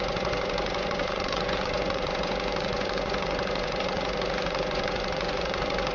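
Film projector running: a steady whir with a fast, even clatter of clicks.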